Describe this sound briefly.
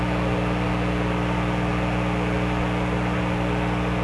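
A steady hum of several low, unchanging tones with a faint hiss above it.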